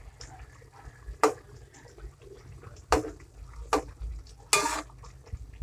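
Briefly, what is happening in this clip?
Metal spatula clinking and scraping against a metal wok while stirring pork in broth, with about four sharper knocks among softer scrapes and a little sloshing of liquid.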